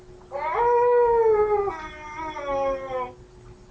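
A person's voice giving a long, drawn-out howl, high at first and dropping to a lower pitch about halfway through. A faint steady hum runs underneath.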